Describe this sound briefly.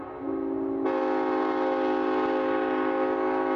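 Diesel locomotive air horn, the lead unit being Clinchfield F7 No. 800, sounding a chord of several notes in a long run of blasts: mostly long, held notes with a couple of short toots between them. A quieter rumble of the passing train fills the gaps.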